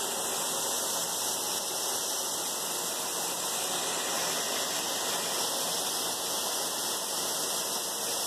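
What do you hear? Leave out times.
Pinhalense coffee grading machine running, with coffee beans pouring steadily from its chutes onto a pile: a constant rushing hiss.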